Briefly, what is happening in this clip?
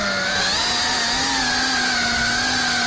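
FPV quadcopter's motors and propellers buzzing loudly, as picked up by its onboard camera.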